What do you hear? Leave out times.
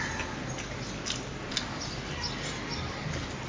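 Close-up eating sounds of a man eating rice and mutton curry by hand: chewing and wet mouth clicks at irregular moments.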